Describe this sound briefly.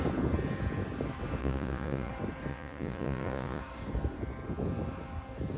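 A snowmobile revving hard as it rides past through deep powder.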